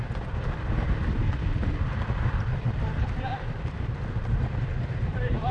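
Steady low rumble of wind and movement noise on the microphone of a camera travelling along with runners on an outdoor track, with a brief faint voice partway through.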